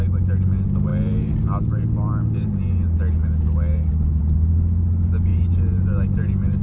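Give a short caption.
Toyota 2JZ inline-six in a Jaguar XJ-S heard from inside the cabin while cruising.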